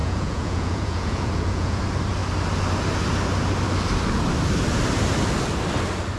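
Ocean surf breaking and washing up the beach. The rushing swells to its loudest about four to five seconds in as a wave surges in foaming around the angler's feet, then eases.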